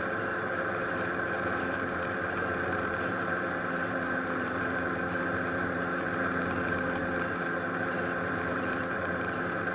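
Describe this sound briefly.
Steady drone inside the cockpit of a Beechcraft Baron B55 flying on its left engine alone, a six-cylinder Continental, with the right engine shut down and its propeller feathered and stopped: single-engine operation.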